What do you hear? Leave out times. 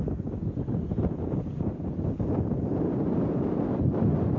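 Strong wind buffeting the microphone on an open boat deck.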